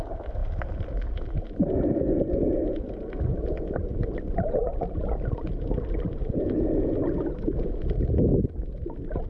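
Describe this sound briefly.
Water moving against a submerged camera.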